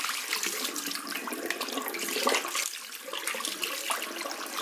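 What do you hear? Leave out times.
Tap running into a sink while hands are rinsed and rubbed under the stream, water splashing off them.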